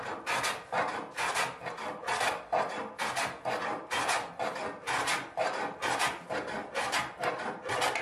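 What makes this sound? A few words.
hand plane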